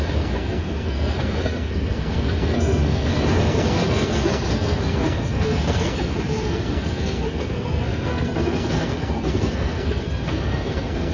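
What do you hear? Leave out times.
Freight train of covered hopper cars rolling past.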